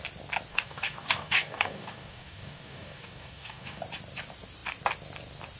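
Tabby cat suckling on cloth while kneading: faint, irregular wet smacking clicks, bunched together, with a pause in the middle.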